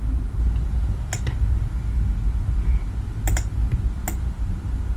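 A few sharp clicks from operating the computer while dragging warp pins, including a quick pair about three and a half seconds in, over a low steady hum.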